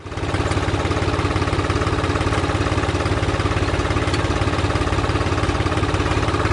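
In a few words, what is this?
tractor engine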